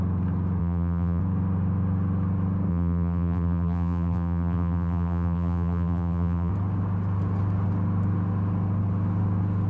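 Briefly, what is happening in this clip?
Subaru Forester XT's turbocharged flat-four engine running at a steady pitch with road noise inside the cabin.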